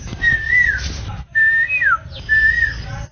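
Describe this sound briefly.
Whistling.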